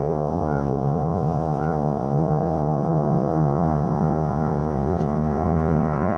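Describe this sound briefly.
Unlimited-class piston-engine racing warbird at full power, flying two low passes. Each pass builds to a peak.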